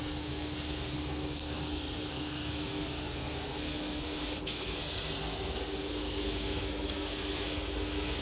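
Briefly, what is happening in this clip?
Gravity-feed paint spray gun spraying on compressed air: a steady hiss, cut off briefly a few times, over a steady low hum.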